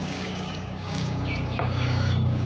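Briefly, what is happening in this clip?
Rice and fish curry being squeezed and mixed by hand on a steel plate, with eating sounds, over a steady low hum.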